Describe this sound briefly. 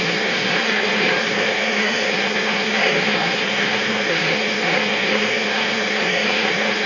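Steady hiss with a faint electrical hum underneath, unchanging throughout: the background noise of the recording setup.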